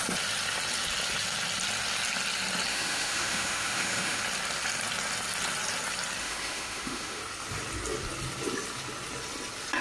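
Fish-belly curry simmering in a wok, a steady sizzling hiss of the bubbling gravy, with a single sharp clack near the end.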